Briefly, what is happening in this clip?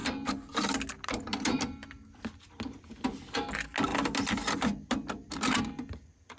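Kenwood KX-69W double cassette deck's transport keys being pressed and its tape mechanisms engaging.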